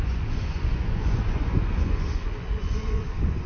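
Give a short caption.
Wind rumbling on the microphone of a moving bicycle in city traffic.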